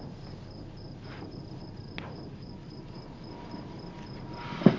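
Crickets chirping steadily in a high, even pulse of about four chirps a second. A single sharp click sounds near the end.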